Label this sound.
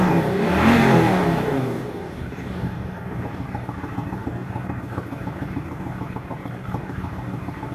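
motorcycle engine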